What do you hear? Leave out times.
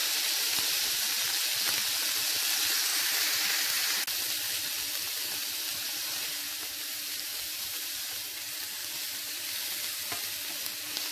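Veal steak pieces searing in hot oil in a nonstick frying pan: a steady sizzle, with a faint steady hum underneath.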